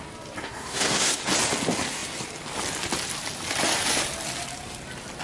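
Thin plastic shopping bag rustling and crinkling right against the microphone, with louder crinkles about a second in and again near four seconds.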